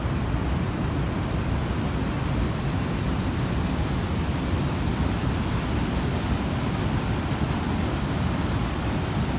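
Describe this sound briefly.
Steady rushing of river water pouring through the sluice gates and over a man-made weir, the arranged waterfalls that once powered the town's mills.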